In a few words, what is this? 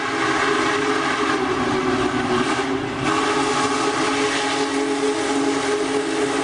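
steam locomotive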